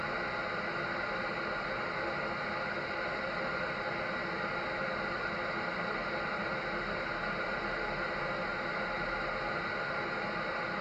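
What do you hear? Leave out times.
Clothes dryer running steadily: an even whirring hiss with a few faint steady hum tones, unchanging throughout.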